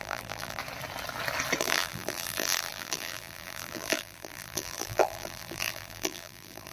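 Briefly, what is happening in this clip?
A metal spatula stirring and scraping a thick spice paste of ground onion, ginger, cumin, coriander and dried chilli as it fries in oil in a metal kadai. The paste is being fried down.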